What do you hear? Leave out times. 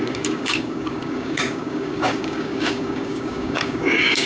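Irregular sharp metallic clicks and clinks of vice grips gripping and working at a part on a cast-iron Ford FE engine block, some with a short ring, over a steady low hum.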